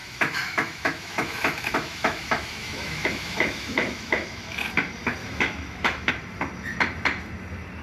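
Repeated sharp knocks and clicks, two or three a second, from hand tools working on a wooden sofa frame.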